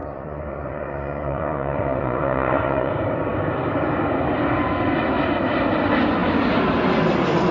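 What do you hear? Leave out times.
Airbus A330 airliner passing low overhead on final approach.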